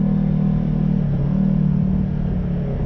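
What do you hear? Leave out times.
Polaris RZR side-by-side engine running under way, heard from inside the cab, its pitch rising and falling with the throttle.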